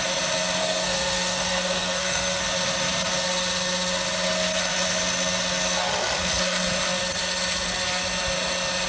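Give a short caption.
3018 Pro desktop CNC router's spindle running a V-bit through oak, a steady high machine whine with the rasp of the cut.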